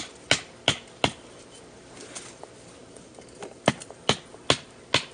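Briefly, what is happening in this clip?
Sharp blows of a hand tool knocking a wooden trap stake into the ground.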